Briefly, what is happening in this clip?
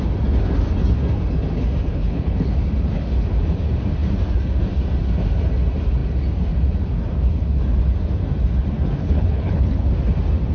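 Freight cars of a mixed freight train rolling past: tank cars, boxcars and covered hoppers, their steel wheels on the rails making a steady low rumble.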